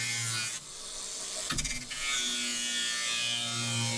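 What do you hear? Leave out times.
Angle grinder with a flap disc grinding across primed pine shiplap to distress the finish, its pitch shifting as the disc is pressed into and lifted off the wood.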